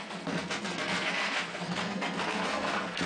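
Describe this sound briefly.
Wind-driven gristmill running: the millstones grinding corn and the wooden gearing turning, a steady rumbling clatter. The shaft-vibrated feed chute rattles fast as it shakes corn into the stones.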